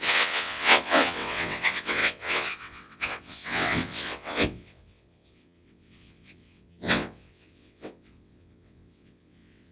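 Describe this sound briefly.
Hands rubbing and squeezing a filled rubber balloon: crackly rubbing and scraping of the rubber in two long spells.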